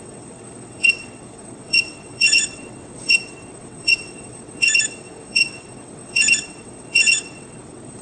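Handheld AnyRead Bluetooth barcode scanner beeping as it reads barcodes: nine short high-pitched beeps, about one a second, some single and some in quick pairs, each marking a scan.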